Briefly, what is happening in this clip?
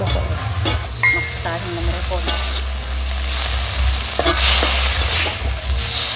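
Metal spatula stirring and scraping shredded tuna in an aluminium wok as it fries dry into fish floss, with a sizzling hiss and repeated clinks and scrapes of the spatula against the pan, over a steady low rumble.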